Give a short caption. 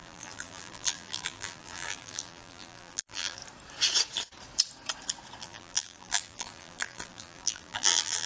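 Close-miked mouth sounds of a man eating red-braised crucian carp.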